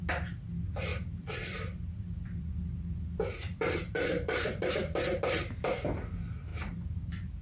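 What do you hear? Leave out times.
A utensil beating a mixture in a hand-held bowl, knocking and scraping against the bowl's sides. It comes in several runs of quick strokes with short pauses between.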